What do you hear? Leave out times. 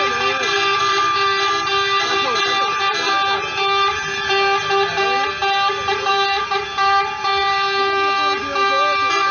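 Truck air horns sounding in a long, unbroken chorus of several held tones as lorries pass, with people shouting over them.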